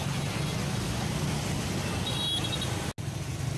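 Dense motorbike and scooter traffic: a steady low rumble of many small engines passing close by, with a short high beep about two and a half seconds in. The sound breaks off for an instant just after three seconds.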